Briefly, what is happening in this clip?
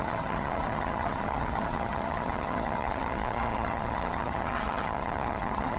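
Steam locomotive blowing off steam.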